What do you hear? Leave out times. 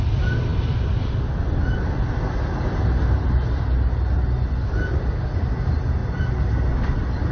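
Autorack freight cars rolling past close by, steel wheels on the rails making a steady rumble.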